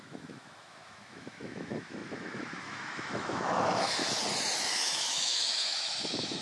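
Wind buffeting the microphone in uneven gusts. About halfway through, a loud rushing noise swells up, holds for a couple of seconds and then eases off.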